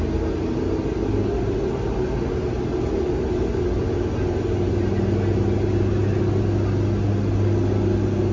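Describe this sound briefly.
Inside a New Flyer DE60LFR articulated diesel-electric hybrid bus under way: its Cummins ISL six-cylinder diesel and Allison EP50 hybrid drive running with a steady rumble and hum.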